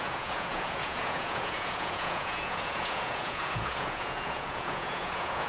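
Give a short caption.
A steady hiss like rain fills the background, with a few distant rooster crows.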